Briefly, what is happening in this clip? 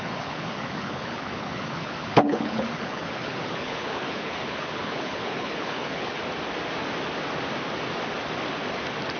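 Steady rushing noise, even and unbroken.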